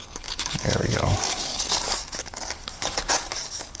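Cardstock paper petals rustling and crinkling as they are handled and pressed into shape with a pencil: a run of short, faint, scratchy crackles.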